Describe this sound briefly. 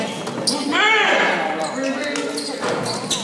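Basketball game sounds in a gymnasium: a ball bouncing and dribbling on the hardwood court among players' and spectators' voices, echoing in the large hall.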